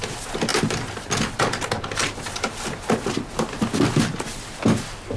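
Irregular thumps and scuffling as a leather suitcase is pushed down on and handled, with a few heavier knocks in the second half.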